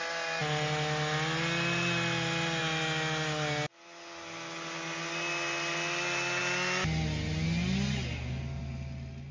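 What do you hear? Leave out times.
Petrol chainsaws running at high revs, rising and falling with the throttle, as they mill dawn redwood: the saw in an Alaskan mill ripping a log and a chainsaw ripping a slab, alternating with the engine of a portable bandsaw mill running steadily as it cuts boards.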